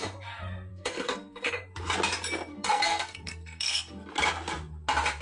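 Plates and bowls clattering and clinking as they are lifted out of a plastic dish tub and stacked, with spoons and forks clinking into a plastic utensil holder: a quick, irregular run of clinks and knocks.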